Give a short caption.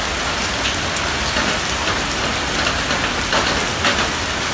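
Rain falling steadily on leaves and grass and into a puddle, a dense hiss full of small drop ticks.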